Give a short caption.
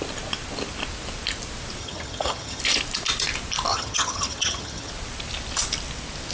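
Close-up biting and chewing of breaded fried chicken wings, with scattered crunches.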